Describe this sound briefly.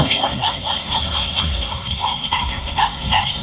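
Short, bird-like whistled calls, several sliding downward in pitch, over a steady high-pitched pulsing chirr like insects in a nature soundscape.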